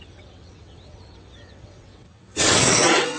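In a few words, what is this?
airgun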